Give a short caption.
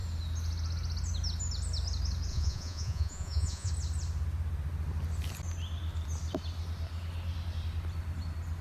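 Outdoor ambience with small birds chirping and trilling in high, rapid phrases, over a steady low hum.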